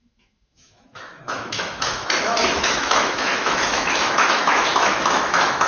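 Applause: many hands clapping, starting about a second in and quickly growing to a steady, loud patter.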